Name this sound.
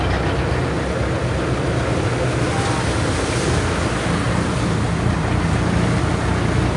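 jeepney engine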